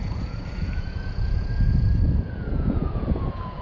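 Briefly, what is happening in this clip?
Ambulance siren in a slow wail: the pitch climbs quickly, holds.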